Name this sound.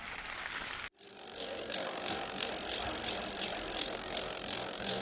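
bicycle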